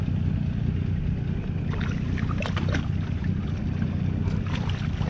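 Steady low rumble of a boat on the water, with a few short sharp sounds about two to three seconds in and again near the end.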